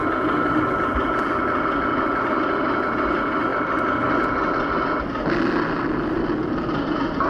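Radio-controlled model flying wing's jet engines running with a steady high whine over a rushing noise as it passes overhead. The whine drops out about five seconds in and comes back about two seconds later.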